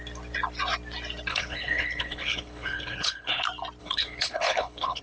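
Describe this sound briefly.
Close-miked eating: a person chewing a mouthful of rice and mutton curry.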